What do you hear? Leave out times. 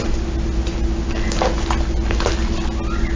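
Sticky slime, softened with lotion, being stretched and kneaded by hand, giving faint irregular clicks and pops, over a steady low hum.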